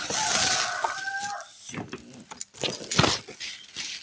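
A rooster crowing once in the background, a single held call of about a second and a half starting just after the beginning. It is mixed with close rustling of cloth and handling noise, and a sharp knock about three seconds in is the loudest sound.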